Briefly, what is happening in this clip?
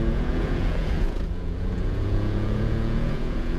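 A 1993 Honda Today Pochette's 660 cc three-cylinder engine, heard from inside the cabin, accelerating through the gears of its manual gearbox.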